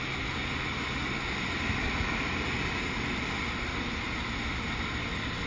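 Steady drone of a small propeller plane's engine and propeller in flight, with rushing air, heard inside the cabin.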